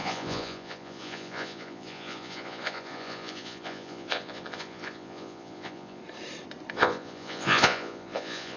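Silicone-lubed rubber bump stop being worked and pressed into its mounting pocket by a gloved hand: soft rubbing and handling noise with scattered small clicks, and a few sharper knocks near the end as it is pushed home.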